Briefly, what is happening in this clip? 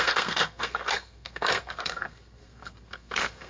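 A dog nosing and pushing at a plastic puzzle toy.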